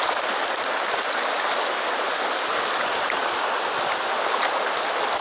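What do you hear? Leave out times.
Shallow, rocky river running with a steady rush of water, with scattered light clicks over it.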